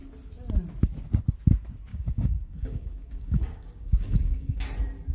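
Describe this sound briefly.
Footsteps on hard outdoor steps and pavement: irregular short thuds while walking down from an upper landing, with rustling from the phone being handled.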